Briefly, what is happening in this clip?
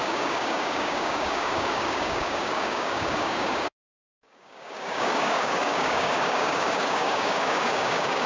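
River rapids rushing around rocks: a steady, even rush of fast water.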